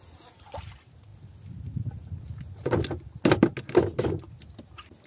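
Handling noise in a small wooden fishing boat during squid jigging: a low rumble, then a quick run of sharp knocks and clatters about three to four seconds in.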